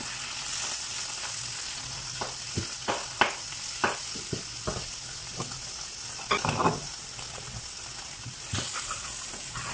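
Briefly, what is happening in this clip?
Egg frying in a frying pan, a steady sizzle, with a few short taps and scrapes of a spatula against the pan.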